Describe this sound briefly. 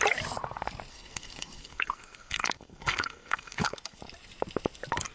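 Water gurgling and sloshing around the camera in uneven swells, with many sharp clicks and drips scattered throughout.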